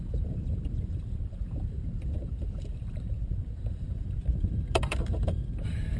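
Steady low rumble of wind and water around an open boat, with a quick run of clicks and knocks about five seconds in.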